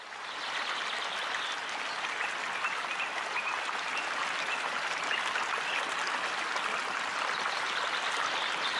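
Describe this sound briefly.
Steady rushing of a flowing stream.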